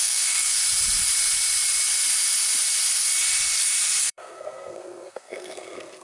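Angle grinder with an abrasive disc grinding a small steel part held in a vise: a steady hiss over a high motor whine, cutting off suddenly about four seconds in. After that, faint scraping of a small hand file on the metal.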